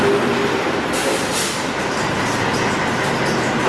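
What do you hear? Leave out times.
Engine of a 1987 Ford C-Series garbage truck running loud and steady just after starting up, still blowing smoke from its exhaust stack.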